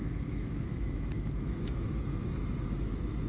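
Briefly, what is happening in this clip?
Jet airliner cabin noise heard by the window seat: a steady low rumble of the engines and rushing air, with a thin steady high whine over it.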